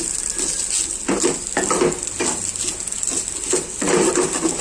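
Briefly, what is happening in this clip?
A spatula stirring and scraping fish roast in a steel frying pan, in irregular strokes and knocks, with a faint steady sizzle of the food frying underneath.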